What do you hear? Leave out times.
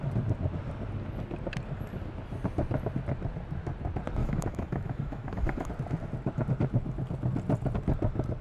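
Longboard wheels rolling over stone paving slabs: a steady low rumble broken by many quick clacks as the wheels cross the joints between slabs.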